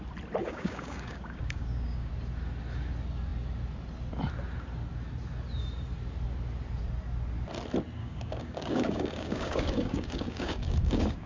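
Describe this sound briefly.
Water sloshing against a kayak in irregular bursts over a steady low rumble.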